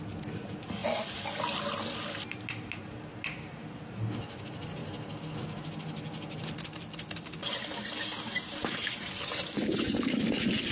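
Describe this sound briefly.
Water running and splashing as ornate makeup cases are washed, with a few sharp clicks and taps.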